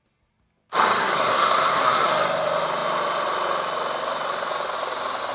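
Ryobi cordless drill spinning a 1¾-inch hole saw through a molded plastic car interior trim panel, starting about half a second in and cutting steadily.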